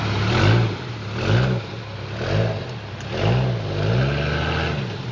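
A vehicle engine revved in about six quick surges, rising and falling in pitch roughly once a second, with one longer hold a little past the middle.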